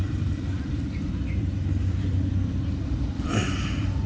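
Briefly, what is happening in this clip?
Kubota DC70 Plus combine harvester's diesel engine running steadily under load while cutting lodged rice, heard as a continuous low drone.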